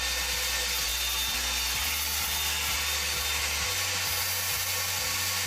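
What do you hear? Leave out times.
Electric drill running a dry diamond core bit, grinding steadily into tile with a loud, even hiss.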